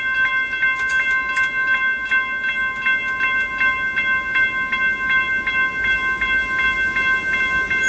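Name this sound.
train horn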